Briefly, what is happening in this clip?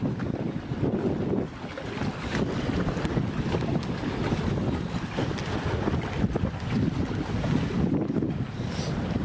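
Wind buffeting the microphone in a low, uneven rumble.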